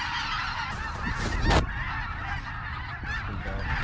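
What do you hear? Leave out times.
A huge flock of snow geese calling overhead, a dense, unbroken chorus of many overlapping honks.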